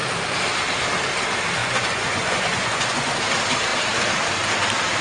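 Model railway locomotives running on the layout: the steady hum of their small electric motors and the rumble of wheels on the track.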